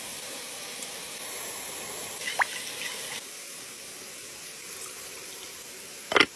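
Liquid pouring and dripping over the steady rush of a stream, with a short plip about two seconds in and a loud sharp knock near the end.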